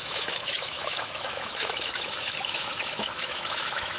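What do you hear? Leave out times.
Shallow muddy water splashing and trickling as hands work through a wet mesh net to pick out the catch, with scattered small clicks and knocks.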